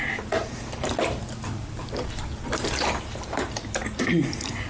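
A person chewing taco gratin close to the microphone, with about five sharp clicks of cutlery on the plate.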